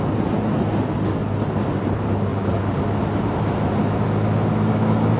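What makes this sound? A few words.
motorcycle engine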